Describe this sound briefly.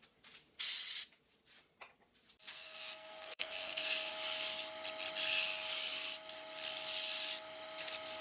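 Wood lathe running with a steady motor whine while a gouge cuts into the spinning cherry platter, a rough hissing scrape of wood being shaved.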